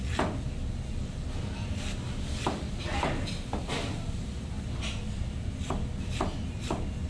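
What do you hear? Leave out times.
Kitchen knife chopping cabbage on a cutting board.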